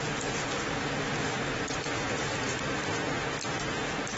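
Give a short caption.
Aluminum double-pointed knitting needles clicking faintly against each other now and then as stitches are knitted, about half a dozen light ticks over a low steady hiss.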